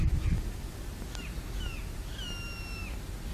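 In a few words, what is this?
bird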